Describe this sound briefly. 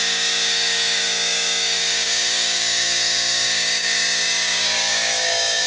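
Abrasive cut-off disc of an SM Stahl robotic fettling machine spinning and grinding through the gate of a femoral casting to cut it from the casting tree, a steady high whine with a grinding hiss.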